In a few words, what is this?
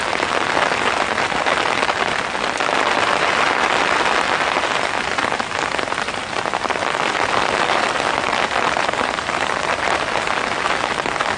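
rain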